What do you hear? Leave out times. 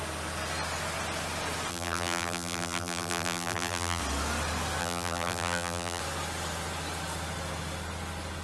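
Diesel engine of a crawler bulldozer running steadily under load as it pushes and spreads sand.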